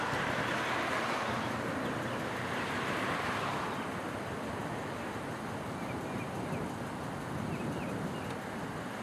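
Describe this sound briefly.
Road traffic.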